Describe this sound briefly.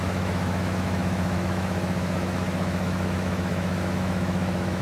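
Boat engine of a purse-seine fishing boat running steadily at constant speed, a low even drone that does not change.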